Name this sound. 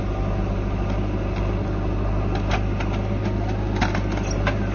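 backhoe loader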